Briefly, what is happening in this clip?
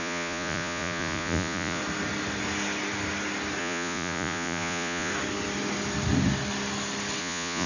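Takara Europa electric high-pressure washer running, its motor-driven pump humming steadily under the hiss of the water jet blasting concrete paving and a block wall.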